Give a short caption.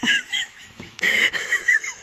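Laughter and shrieks in short bursts: a shocked laughing reaction.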